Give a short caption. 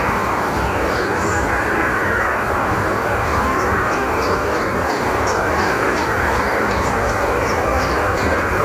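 Steady jet noise from an Airbus A330-343E's Rolls-Royce Trent 700 engines as it rolls out along the runway after landing, heard from a distance, with birds chirping throughout.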